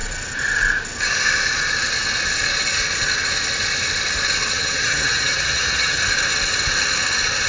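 Electric winch on a Kawasaki Teryx side-by-side running steadily, reeling in its cable and hauling the vehicle forward. The sound fills out about a second in and then holds steady.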